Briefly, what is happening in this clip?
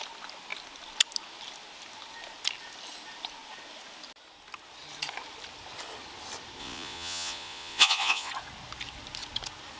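Cooked snails being eaten: wet slurps as the meat is sucked out of the shells, and the shells clicking against each other in scattered clusters, over a faint steady hiss of running water.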